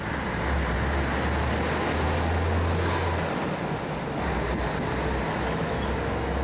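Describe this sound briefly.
City street traffic noise: a continuous rumble of passing motor vehicles.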